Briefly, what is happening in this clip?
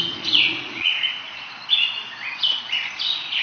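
Birds chirping in a dense, busy chorus of short high notes.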